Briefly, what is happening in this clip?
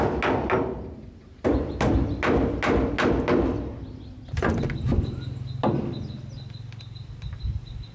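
Hammer blows on wood, as in nailing boards.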